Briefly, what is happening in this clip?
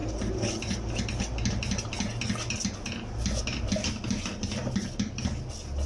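Wooden spoon stirring fast around a metal saucepan, with quick, regular scrapes and knocks against the pan as cream is beaten into hot caramel to make caramel sauce.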